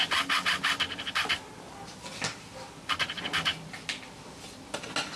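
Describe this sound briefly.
Rapid crackling and rustling of the album's paper and plastic packaging as it is handled, in three spells.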